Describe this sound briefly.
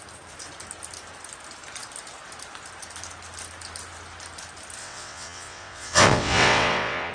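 A single rifle shot from a Seekins Precision Havak PH2 bolt-action rifle in 6.5 Creedmoor, fired at a steel target at about 600 yards.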